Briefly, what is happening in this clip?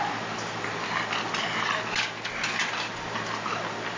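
Dog barking in short, separate barks.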